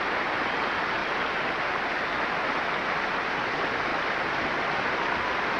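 Large audience applauding steadily: dense, sustained clapping from a packed theatre, with no let-up.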